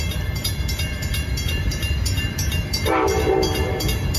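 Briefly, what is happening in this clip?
Amtrak electric locomotive sounding its horn at a grade crossing.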